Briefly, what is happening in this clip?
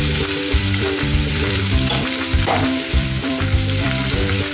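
Prawns, sliced onions and green chillies sizzling in hot oil in a steel kadai, with a metal spatula scraping and clicking against the pan as they are stirred.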